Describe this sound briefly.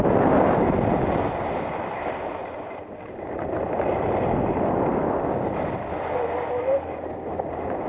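Wind rushing over the microphone of a camera carried downhill by a skier, swelling and easing in long waves as the speed changes.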